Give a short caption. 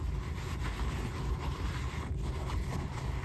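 Cloth wiping and rubbing inside the plastic motor base of a kitchen blender, around the drive coupling; faint.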